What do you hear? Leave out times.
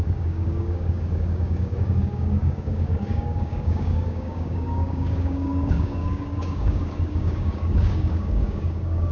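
BYD K9 battery-electric bus's traction motor whining, with several pitched tones. The whine rises slowly as the bus accelerates.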